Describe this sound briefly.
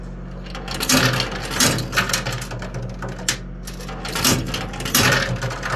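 10-peso coins dropping and clinking against metal and each other inside a coin pusher machine, in short clusters of clinks several times, over the machine's steady low hum.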